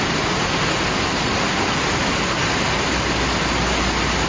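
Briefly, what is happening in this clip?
A shallow rocky river rushing over stones: a steady, even wash of running water.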